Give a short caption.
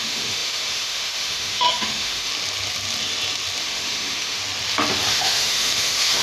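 Sliced button mushrooms frying in hot oil with onion-tomato masala in a non-stick pan.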